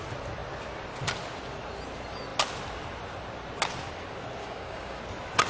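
Badminton rally: sharp racket strikes on the shuttlecock, about five hits roughly a second or so apart, over quiet arena hall noise.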